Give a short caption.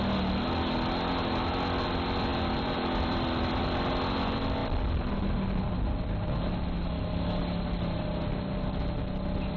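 Dirt-track race car engine at racing speed, heard loudly from inside the cockpit.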